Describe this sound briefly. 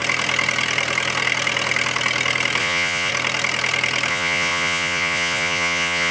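Vintage 20 kW generator set's engine running steadily at constant speed.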